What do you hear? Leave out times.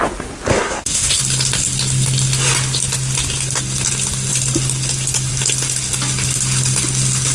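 Food sizzling and crackling in a frying pan on a wood-burning tent stove, with a steady low hum under it and a few taps of a utensil on the pan.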